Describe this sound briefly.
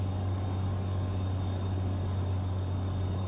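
Cessna 182T's six-cylinder Lycoming engine and propeller droning steadily in flight, a low even hum that holds one pitch throughout.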